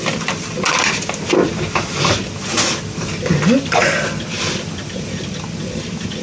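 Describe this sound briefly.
Light clatter and rustling of things being handled on a kitchen counter and wiped with a cloth.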